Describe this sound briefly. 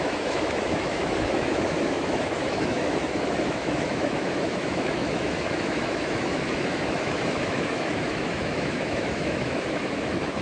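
Steady wash of sea surf on a beach, an even rushing noise with no single wave standing out.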